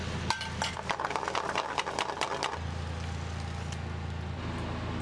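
Busy restaurant kitchen: a steady low hum of cooking equipment, with a quick run of metal clanks and clatter from pans and utensils lasting about two seconds, starting just under half a second in.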